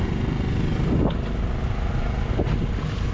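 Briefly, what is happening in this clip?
Fishing boat's engine running steadily at a constant speed, a low hum with water and wind noise around it.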